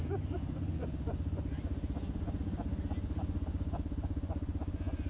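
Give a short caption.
Motorcycle engine idling steadily while the bike stands still.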